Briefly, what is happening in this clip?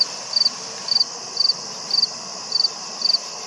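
Field insect chorus.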